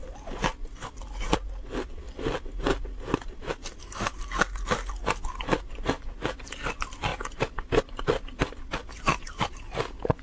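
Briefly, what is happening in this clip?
Hard frozen matcha ice being bitten and chewed close to a clip-on microphone: a dense, continuous run of sharp crunches and cracks.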